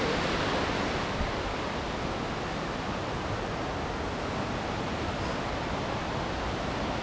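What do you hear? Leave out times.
Steady rushing of a river's flowing water.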